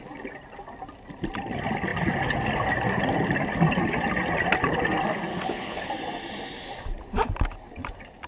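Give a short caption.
Scuba regulator breathing underwater.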